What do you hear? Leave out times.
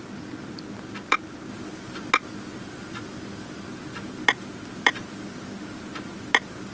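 Key-press clicks from typing on a smartphone's on-screen keyboard: about eight sharp single clicks at irregular intervals, as letters are deleted and retyped.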